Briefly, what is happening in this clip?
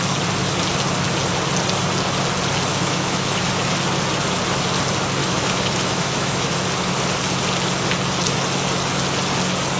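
Steady rain falling, an even patter, with several steady low humming tones underneath: the binaural frequency tones mixed into the track.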